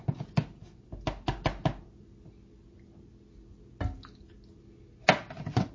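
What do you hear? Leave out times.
Raw chicken drumsticks being handled and set down into an oiled clay tagine dish: soft wet thuds and knocks in several short clusters.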